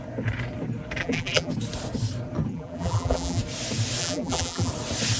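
Hands pressing and smoothing a freshly glued paper tag flat onto a paper journal page, a faint rubbing of paper on paper that gets louder about halfway through.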